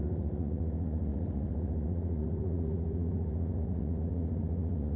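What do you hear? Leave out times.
Iarnród Éireann Class 2600 diesel multiple unit's underfloor diesel engine revving up as the train pulls away from a station, with a steady drone whose pitch rises slowly as the train gathers speed.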